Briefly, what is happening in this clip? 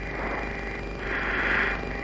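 Mirage 2000 cockpit audio on approach.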